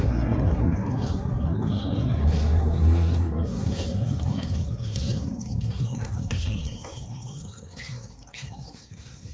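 Swimming-pool water trickling and dripping, over a low rumble that fades out about seven seconds in.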